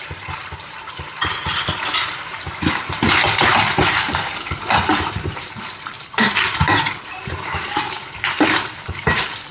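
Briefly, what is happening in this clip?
Spatula stirring thick masala curry gravy in a non-stick pan.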